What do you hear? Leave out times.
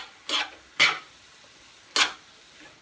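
A utensil scraping and knocking against a frying pan as chopped vegetables are stirred: about nine short strokes at irregular intervals.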